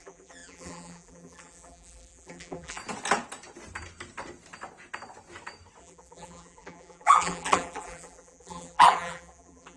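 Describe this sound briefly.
Pug puppies yapping in several short, loud bursts.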